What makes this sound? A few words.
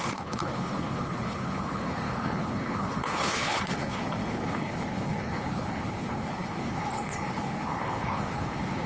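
ambience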